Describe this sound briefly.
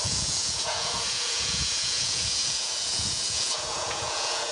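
Compressed air blasting from a blow gun down inside a heated cast iron valve sleeve: a loud steady hiss with a faint steady tone. The air cools the sleeve so it shrinks for pressing out.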